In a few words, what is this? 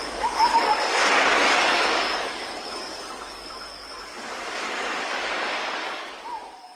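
ocean waves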